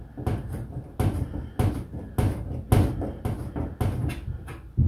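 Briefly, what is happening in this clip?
A hand tool working at drilled holes in a sheet-steel cabinet panel.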